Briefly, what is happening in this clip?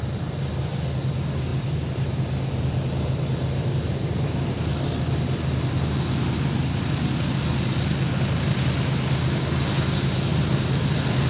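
Diesel-electric locomotives of a BNSF coal train approaching and passing close by, their engines a steady low drone that grows steadily louder.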